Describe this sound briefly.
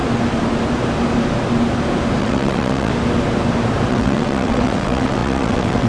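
Steady hum and rush of jet engines running at an airport, an even noise with a constant low tone.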